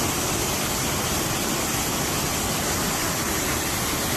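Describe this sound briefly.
Waterfall crashing onto rock, a loud, steady rush of falling water.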